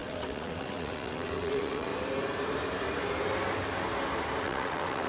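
Masteel CNC hollow-spindle lathe spinning up its 32-inch four-jaw chuck: the spindle drive's whine rises in pitch over about two seconds, the sound grows louder, then it runs steadily.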